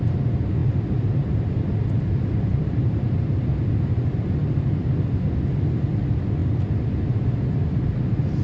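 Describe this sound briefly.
Cabin noise of an ANA Boeing 787-8 in flight, heard from a seat behind the wing: a steady, deep rumble of the Rolls-Royce Trent 1000 engines and the airflow over the fuselage.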